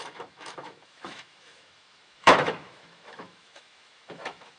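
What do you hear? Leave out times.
A ratchet wrench clicking rapidly as it backs out the fasteners of a Toyota Tacoma's stock tail lamp.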